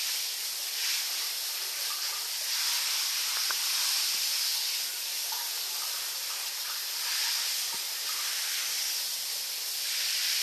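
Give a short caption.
Shower spray from a hand-held hose head running steadily over an alligator and the tiled floor of a bath: a continuous hiss of water that swells and eases slightly.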